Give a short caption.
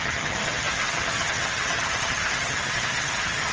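Waterfall splashing down a rock face: a steady rushing hiss of falling water.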